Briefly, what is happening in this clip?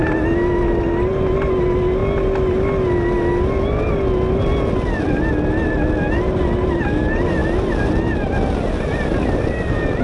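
V8 off-road race buggy engine running hard at high revs, heard onboard.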